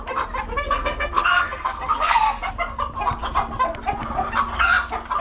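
A flock of chickens clucking, many birds calling over one another in short calls.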